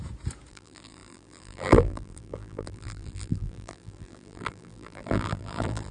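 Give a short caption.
Gloved hands handling a car battery and its plastic fittings in the engine bay: irregular clicks, knocks and rustling.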